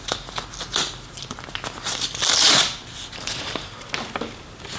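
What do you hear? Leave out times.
Paper envelope being opened by hand: crinkling and rustling.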